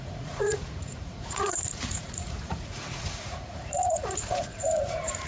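A kitten giving several short, faint mews and squeaks while it plays, some falling and some wavering in pitch, with light rustling and scratching against a woven basket.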